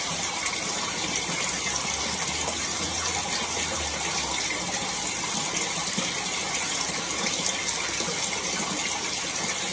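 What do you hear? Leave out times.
Steady rush of running water from an aquarium filter or pump, with a couple of small ticks.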